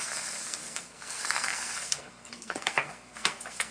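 A paintbrush dragged through wet glaze on a painted floor cloth, making a soft swishing hiss in strokes for about two seconds, followed by a few light clicks and taps as the brush and tools are handled.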